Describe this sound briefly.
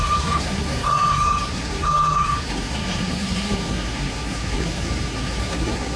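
An engine idling amid street traffic.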